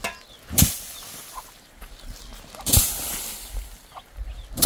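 Three sharp slaps or knocks, about two seconds apart, the middle one trailing off in a short hiss.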